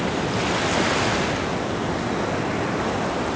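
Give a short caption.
Small waves washing onto a sandy beach.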